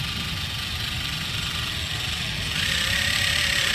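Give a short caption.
Electric drivetrain of a 1/24-scale Losi Micro Trail Trekker RC crawler, its small motor and gears running with a high whine as it crawls over dirt.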